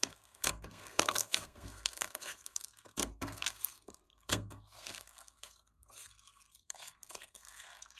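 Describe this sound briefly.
Glossy slime being squeezed, kneaded and stretched by hand, giving a dense run of sticky crackling and popping clicks.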